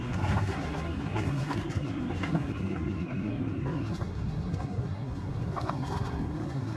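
Jet airliner noise: a steady, loud rumble with a faint high whine that stops about four seconds in. Short chirps come through over it now and then.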